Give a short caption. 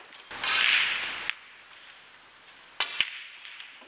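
Sharp clicks of snooker balls: single clicks early on.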